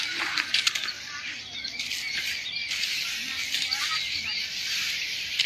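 Small birds chirping and twittering in a dense, continuous chorus, with a few sharp clicks of footsteps and rustling in dry grass about a second in and again near the end.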